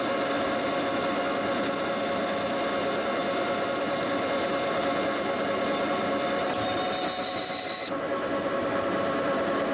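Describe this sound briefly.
40-inch swing lathe running with a steady note, boring a bore with a half-inch boring bar on a light finishing cut.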